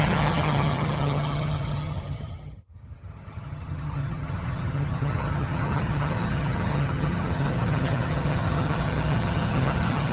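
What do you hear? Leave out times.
Diesel truck engines running as trucks drive slowly past.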